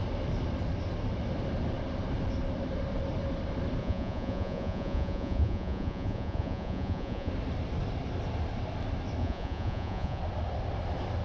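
Steady loud rumble of a moving vehicle heard from inside, with a faint steady whine that shifts a little higher near the end.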